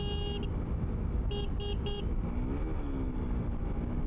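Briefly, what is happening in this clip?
A road vehicle's engine running with a steady rumble, its pitch rising and falling as it speeds up and slows.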